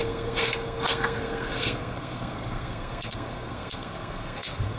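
A handful of light metallic clicks and taps at irregular intervals, the sharpest about four and a half seconds in, as a socket extension and a small ratchet are handled and fitted together on the screws of a washing machine timer.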